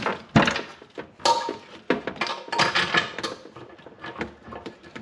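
Metal tap-socket tool on a long extension bar knocking and scraping against the tap fittings and pipework under a kitchen sink as it is pushed up towards the tap's fixing nut. A run of irregular clicks and knocks, with one heavier thunk about half a second in. The socket is failing to reach the fixing.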